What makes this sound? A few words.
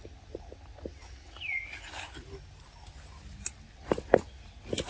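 monkey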